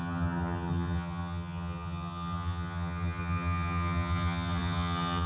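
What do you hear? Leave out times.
Vario Airwolf electric scale RC helicopter in flight: a steady multi-tone whine from its electric drive over a low rumble from the rotor.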